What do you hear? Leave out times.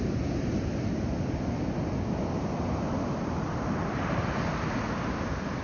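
Ocean shorebreak surf breaking and washing up the sand.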